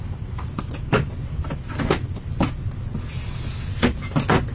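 Paper and chipboard being handled: a few light taps and clicks as glued patterned paper is pressed onto a chipboard panel and set down, with a brief rustle of paper about three seconds in and the sharpest tap near the end.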